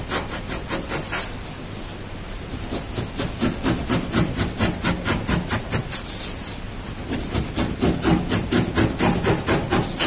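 Ballpoint pen drawing on paper: faint, quick, repeated scratching strokes as the lines of a sewing pattern are traced.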